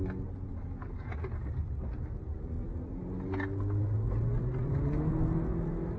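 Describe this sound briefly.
Audi S3 8L's 1.8-litre turbocharged four-cylinder engine heard from inside the cabin while driving hard on track.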